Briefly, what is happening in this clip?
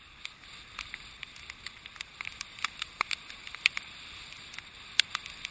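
Steady hiss of wind and storm surf, with irregular sharp ticks of rain and spray striking the GoPro.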